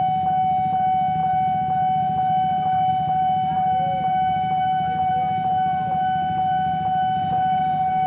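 Railway level-crossing alarm sounding: a steady high tone with a short ding about three times a second, over a steady low rumble.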